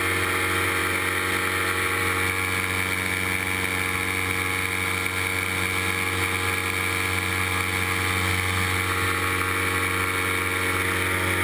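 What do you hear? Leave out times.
Paramotor engine and propeller running steadily at cruise power in flight, heard up close from the pilot's harness, with an unchanging pitch.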